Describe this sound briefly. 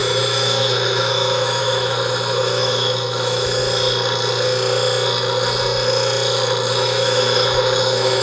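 Bench grinder running at a steady speed while a steel screwdriver shaft is held lightly against its abrasive wheel, grinding a notch into it: a constant motor hum under an even grinding hiss.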